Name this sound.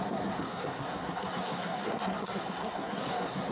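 boat engine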